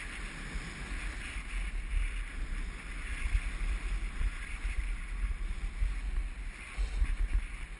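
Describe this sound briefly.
Snowboard sliding and scraping over wet spring snow.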